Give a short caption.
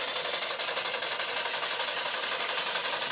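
Scale-model Case steam traction engine running, its exhaust beating fast and steady over a constant hiss of steam.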